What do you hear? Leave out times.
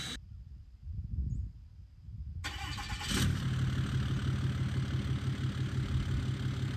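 6.7 Cummins diesel running through a 5-inch straight-pipe exhaust with no muffler.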